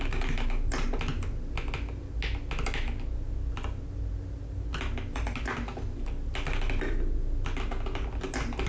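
Typing on a computer keyboard: rapid key clicks in bursts, with a short lull midway.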